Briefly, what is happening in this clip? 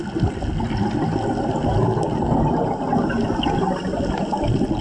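Scuba diver breathing through a regulator underwater.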